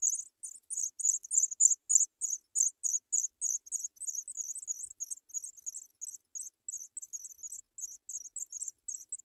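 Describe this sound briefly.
African pipit nestlings begging for food.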